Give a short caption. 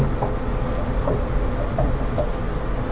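Steady low room hum with a few faint knocks and ticks from hands handling things.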